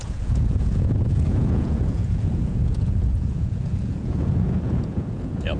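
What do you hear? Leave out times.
Wind buffeting the microphone.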